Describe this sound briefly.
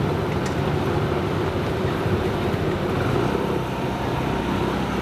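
Steady urban street noise, an even traffic-like rumble with no distinct events.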